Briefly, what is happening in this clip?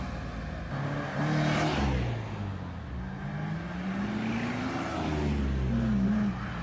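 Car engines and exhausts revving and passing close by, the pitch rising and falling several times.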